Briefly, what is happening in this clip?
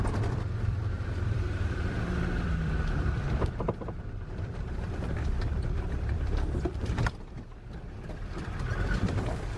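Engine of a four-wheel-drive vehicle running, heard from inside the cabin as it drives through a shallow river ford.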